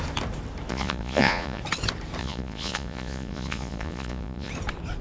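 Handling noise from gear being moved: a run of creaks and small clicks, with one loud squeak that slides down in pitch about one and a half seconds in.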